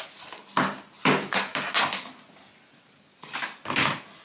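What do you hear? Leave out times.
Luxury vinyl tile planks being handled on the floor: scraping, tapping and scuffing as the planks are picked up and slid along a straight edge.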